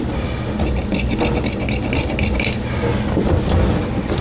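Large tailor's shears snipping through suit-trouser fabric on a cutting table: a soft scratchy cutting sound, with a few sharp clicks and light knocks as the shears and a ruler are handled. The two loudest clicks come near the middle and near the end.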